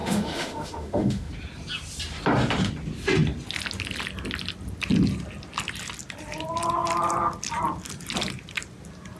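Wooden spoon scraping and stirring a moist cooked chicken and mushroom mixture in a pan: soft wet stirring with a few sharp knocks of the spoon against the pan in the first half.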